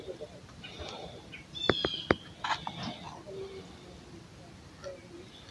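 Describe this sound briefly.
Mostly quiet.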